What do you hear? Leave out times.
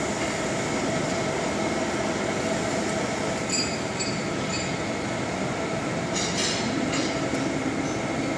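Steady drone and hiss of workshop machinery running.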